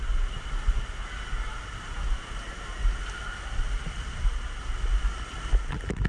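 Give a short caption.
Steady rush of water spraying and splashing from an indoor waterpark play structure.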